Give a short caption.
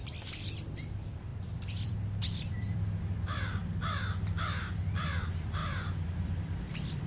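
American crows cawing in several quick bouts of about four to six caws each, with a steady low rumble underneath.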